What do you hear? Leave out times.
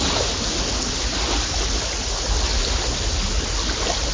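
Wind blowing through tall lakeshore grass, a steady rushing hiss over a low wind rumble, swelling in gusts now and then.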